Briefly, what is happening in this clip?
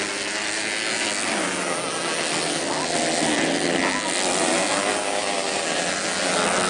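Several racing dirt-bike engines running at high revs together, their pitch wavering up and down as the riders work the throttle through the corners.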